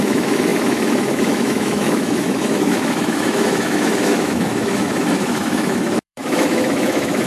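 Engine and road noise from inside a moving vehicle: a steady din that cuts out for a moment about six seconds in and then resumes.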